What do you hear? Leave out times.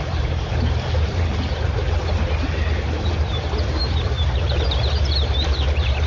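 Low wind rumble on the microphone over the flow of a small creek.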